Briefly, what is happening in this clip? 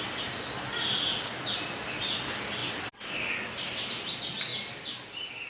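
Several birds chirping in short, high calls over a steady background hiss.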